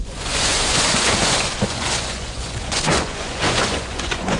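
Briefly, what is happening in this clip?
Armfuls of thin leafy branches rustling and crackling as they are thrown down and spread, in several swells with a few sharp twig snaps.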